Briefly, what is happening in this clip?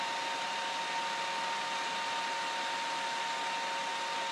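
Steady mechanical drone of running work-site machinery, such as idling trucks and crane equipment.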